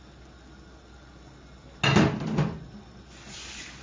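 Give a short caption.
Low steady background.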